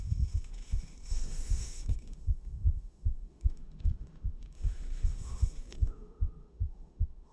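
Spinning reel being cranked to wind in a lure, its handle and gears giving a steady rhythm of about three soft knocks a second. Two short rushes of hiss come through, about a second in and again around five seconds.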